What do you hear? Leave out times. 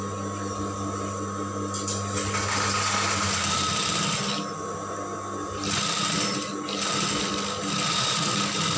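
Industrial lockstitch sewing machine stitching fabric in several short bursts, its motor humming steadily in the pauses between.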